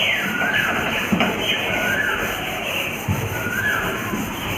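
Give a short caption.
A whiteboard being wiped with a duster, with rubbing noise and a couple of knocks.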